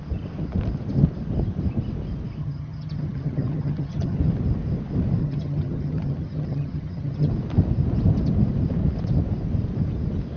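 Outdoor field ambience: an uneven low rumble that swells and dips, with a faint high pulsing tone above it and a few light clicks.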